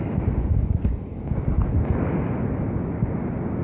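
Wind buffeting the microphone in irregular low rumbles and thumps, over a steady outdoor background hiss.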